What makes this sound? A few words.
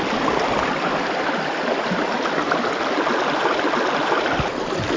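creek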